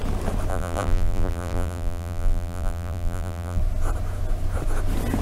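A fountain pen's steel medium nib writing on Clairefontaine paper: a faint, continuous run of small scratching strokes as the letters are formed.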